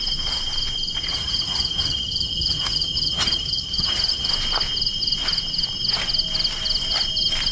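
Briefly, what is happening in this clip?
Tropical insects calling steadily.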